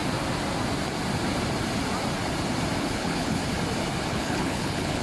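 Flood-swollen river rushing past in a steady, dense torrent, the churning water throwing up spray.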